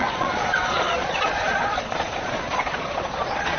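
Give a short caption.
A flock of caged layer hens clucking steadily, many birds at once, with a few sharp clicks or knocks now and then.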